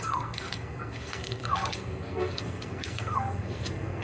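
A bird calling faintly three times, each a short falling call, with scattered light clicks in between.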